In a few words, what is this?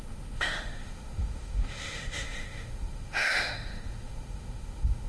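breathing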